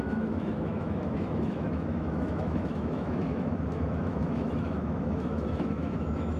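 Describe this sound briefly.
On board an ADL Enviro400 double-decker bus being driven hard: the diesel engine drones steadily under a wash of road noise.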